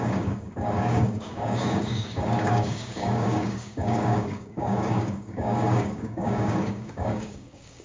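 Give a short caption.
Maytag MVWX655DW1 top-load washing machine agitating a load of dish towels in deep water.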